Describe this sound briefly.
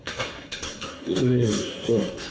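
Hand tin snips cutting thin sheet metal.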